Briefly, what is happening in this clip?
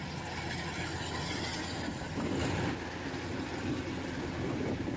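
Kubota DC-93 rice combine harvester running steadily as it cuts and threshes rice: a steady engine drone with the noise of its machinery.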